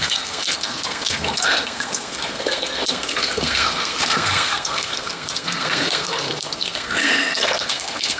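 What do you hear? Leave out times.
Hands working soaked cardboard and cement-sack paper pulp into a metal briquette press mould: irregular wet squishing and small splashes, with water dripping from the pulp.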